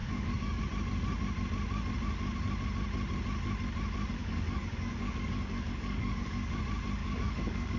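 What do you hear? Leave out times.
Honda CBF600's inline-four engine idling steadily, run for a combustion leak test of its cooling system, which has shown the head gasket blown.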